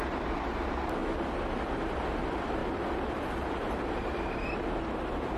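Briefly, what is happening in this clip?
Steady rumbling drone of a large car ferry's engines on deck with a rushing noise over it, while the ship manoeuvres in harbour with a tugboat alongside.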